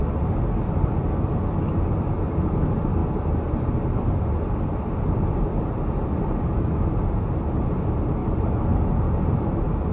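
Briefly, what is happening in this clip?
Steady low road and tyre noise with engine hum from a car cruising on a motorway.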